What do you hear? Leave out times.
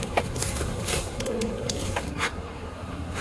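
Clear cellophane wrapper crinkling and crackling in irregular sharp bursts as it is peeled off a small paper box of tags.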